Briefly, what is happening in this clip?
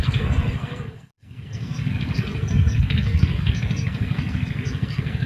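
Wind rumbling on the microphone outdoors.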